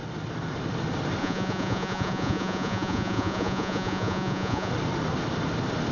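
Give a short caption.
Steady cabin noise of a Boeing 757-200 on approach: jet engine and airflow noise heard from inside the cabin.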